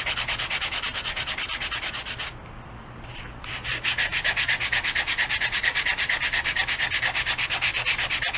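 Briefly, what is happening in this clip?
Hand sanding block rubbing back and forth on a balsa model-airplane fuselage part, rounding off its edges: rapid, even strokes in three runs with two short pauses. A single knock comes just before the sanding starts.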